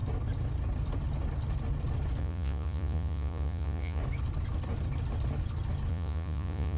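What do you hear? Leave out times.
Single-engine light aircraft's piston engine and propeller running steadily at low taxi power, heard from inside the cockpit.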